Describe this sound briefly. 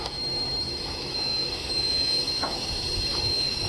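Jordan spreader rolling slowly along the track with its ditching wing out.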